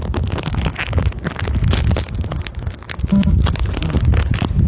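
Irregular crackling and rustling handling noise close to the microphone, a dense run of small clicks and scrapes over a low rumble.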